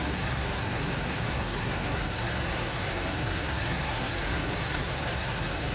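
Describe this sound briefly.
Escort Steeltrac 15 hp mini tractor's engine running steadily at road speed, loud, with a fast, even throb.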